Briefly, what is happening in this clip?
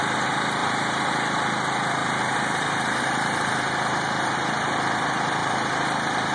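Pressure washer running steadily, its motor droning, with the hiss of the high-pressure water jet spraying a car's bodywork.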